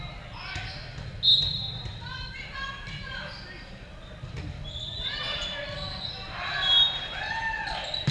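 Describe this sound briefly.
Indoor volleyball play in a large, echoing gym: players' voices calling across the court, sharp hits and bounces of the volleyball, and short high squeaks from sneakers on the sport court, recurring throughout.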